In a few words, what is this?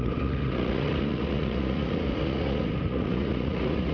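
motorcycle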